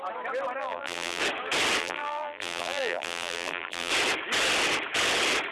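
Rifles fired into the air in long bursts of rapid automatic fire, starting about half a second in. The shots are so loud that they distort into near-continuous blasts broken by short pauses. Men shout over the firing.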